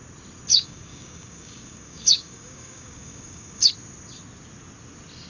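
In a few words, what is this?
sparrow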